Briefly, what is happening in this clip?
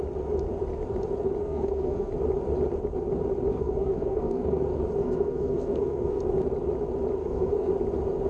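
Steady wind rush and tyre-on-road noise on a road bike's action camera at about 29 km/h.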